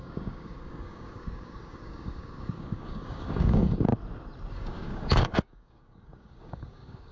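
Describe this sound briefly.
Wind rumble and handling noise on a climber-worn camera, with many small knocks.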